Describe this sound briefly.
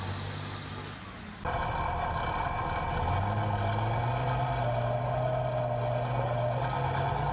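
1942 Diamond T 980 wrecker's Hercules six-cylinder diesel engine pulling away under load, its pitch climbing and dropping as it runs up through the gears.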